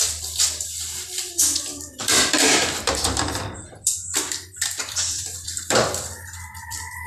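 Dishes being washed by hand at a metal sink: plates rubbed and scrubbed, with irregular clinks and knocks, the loudest clatter about two seconds in and another knock about five and a half seconds in. A faint held tone comes in near the end.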